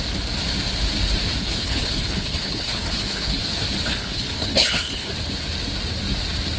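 Heavy rain pelting a moving vehicle's roof and windshield, heard from inside the cab, as a steady loud hiss over the low rumble of the engine and wet road. A brief sharp click cuts through about four and a half seconds in.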